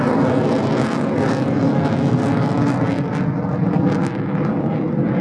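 Twin-engine F/A-18 fighter jet flying overhead: a steady, dense rush of jet noise that thins and fades slightly in the last couple of seconds.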